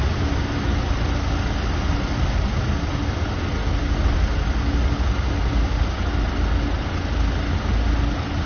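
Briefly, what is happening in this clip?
A car engine idling steadily: a low, even rumble.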